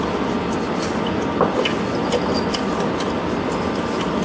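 Small ceramic ingredient dishes being handled over a stainless steel mixing bowl: a light clink about one and a half seconds in and a few faint ticks, over a steady low hiss.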